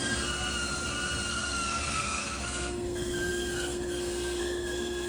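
Shop bandsaw resawing a thick timber lengthwise: a steady motor hum with a wavering whine from the blade in the cut. The whine's pitch shifts about three seconds in.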